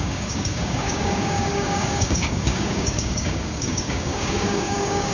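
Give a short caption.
Automatic visual-positioning box case making machine running.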